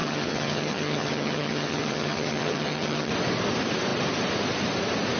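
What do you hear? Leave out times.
Steady rush of turbulent water pouring through a river weir's gates.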